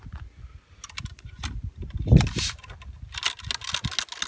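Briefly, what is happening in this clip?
A .54 caliber Lyman flintlock rifle being loaded at the muzzle: small clicks and scrapes of the ramrod and patched ball working into the barrel.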